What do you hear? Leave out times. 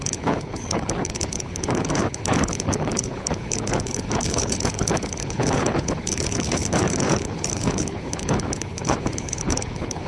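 Wind buffeting the microphone of a moving bicycle, with tyre and drivetrain noise underneath.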